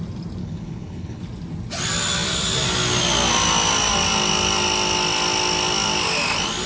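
Milwaukee M12 Force Logic battery press tool pressing a copper press fitting: its motor starts suddenly about two seconds in with a high whine that falls slightly in pitch, then stops near the end.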